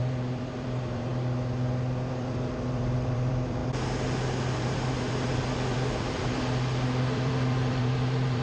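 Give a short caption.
Light aerobatic aircraft's engine droning steadily, heard from inside the cockpit, with a strong low hum.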